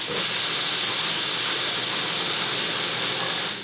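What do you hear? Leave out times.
A few light knocks.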